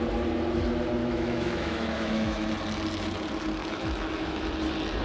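Racing car engine running at steady revs on the circuit, a loud continuous drone with no clear rise or fall.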